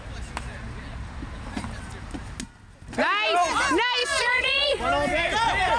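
Several players shouting and cheering in loud, high-pitched voices, starting suddenly about halfway through. Before that there is only low outdoor noise with a few faint clicks.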